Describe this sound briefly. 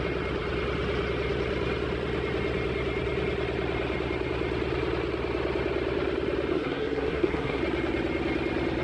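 Large engine of the heavy recovery equipment running steadily at a constant speed, a loud continuous drone with no revving.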